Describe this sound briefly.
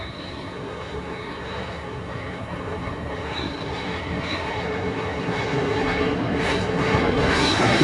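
Class 31 diesel-electric locomotive hauling a passenger train past: its English Electric diesel engine grows louder on the approach.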